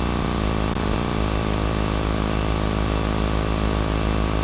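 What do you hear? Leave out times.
Steady tape hiss with a low electrical hum from a VHS cassette playing a stretch with no soundtrack.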